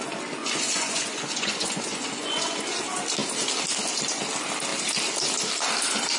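Hot oil sizzling and crackling as potato fingers are dropped into a steel pan to deep-fry. The sizzle grows louder about a second in and again near six seconds as more pieces go into the oil.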